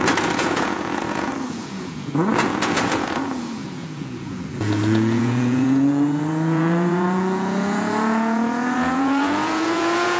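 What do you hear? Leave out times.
Mk4 Toyota Supra with an aftermarket exhaust, run on a chassis dyno: a series of quick revs, each note rising and falling, with a few sharp cracks among them.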